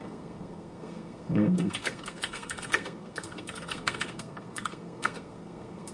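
Typing on a computer keyboard: after a quiet second and a half and a brief low sound, a quick run of keystrokes starts about one and a half seconds in, pauses briefly near the end, then resumes.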